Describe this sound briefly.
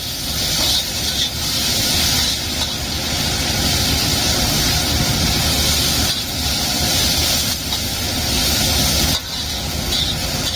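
Chopped tomato, chilli and aromatics sizzling in hot oil in a stainless steel wok, a metal spatula stirring and scraping through them, over a steady low hum.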